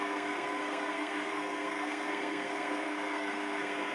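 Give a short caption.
Small Chinese bench lathe running steadily: an even motor and gear whine.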